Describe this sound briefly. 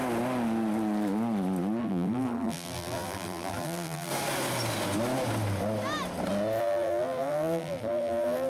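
Rally cars driven hard through gravel corners, engines revving high, the pitch climbing and dropping again and again with throttle and gear changes.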